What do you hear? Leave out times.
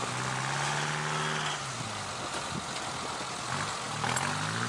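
Four-wheel-drive SUV's engine heard from inside the cabin while driving on a snowy track, revving up and dropping back several times.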